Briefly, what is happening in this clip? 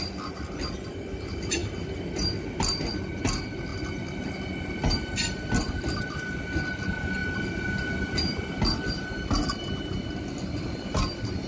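Vande Bharat Express electric trainset rolling slowly past close by. Its wheels clack irregularly over rail joints and points, over a steady running rumble and a thin, steady high-pitched whine.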